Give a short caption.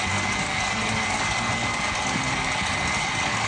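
KitchenAid stand mixer running steadily, its wire whisk beating stiff egg whites in a glass bowl as sugar is added, with a steady high whine from the motor.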